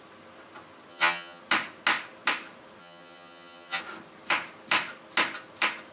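Kitchen knife chopping fruit on a cutting board: sharp knocks of the blade hitting the board, four in a quick run, a short pause, then six more, about two a second.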